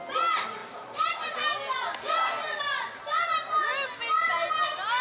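Children's high-pitched voices calling out and exclaiming in short bursts, one after another.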